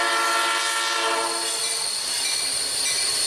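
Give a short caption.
Approaching diesel freight train.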